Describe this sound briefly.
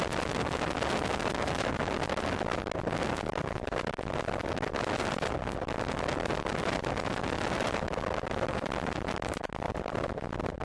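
Wind rushing and buffeting over the microphone of a camera mounted on a Zongshen electric racing motorcycle at race speed: a loud, steady rush with constant crackle.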